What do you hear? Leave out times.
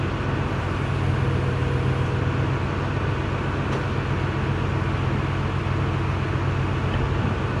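A steady low machine hum.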